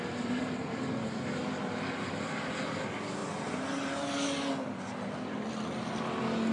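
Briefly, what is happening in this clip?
Several V6 enduro stock cars racing in a pack, their engines revving up and down as they go through the turns, with several engine notes overlapping.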